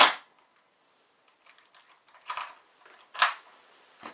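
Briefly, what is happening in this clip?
Well MP5K gas blowback airsoft gun, a cheap China-made copy of the Maruzen MP5K, firing in rapid full-auto bursts and some single shots. Each shot is a sharp crack of gas and cycling bolt, and in the longest bursts the shots run together.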